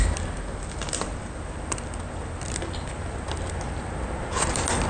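Someone biting into a Subway sandwich, a short sound right at the start, then chewing at near silence with faint scattered clicks and a cluster of sharper clicks near the end.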